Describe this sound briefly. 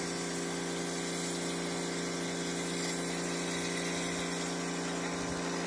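Pressure washer running steadily, its water jet flushing out a catalytic converter.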